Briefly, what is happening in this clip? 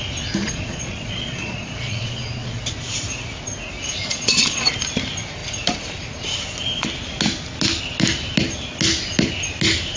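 A bamboo stake being knocked into sandy ground: a few scattered clicks.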